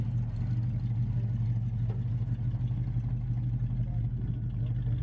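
Plymouth Duster 340's small-block V8 running at low speed with a steady, deep exhaust rumble as the car rolls past and pulls away, without revving.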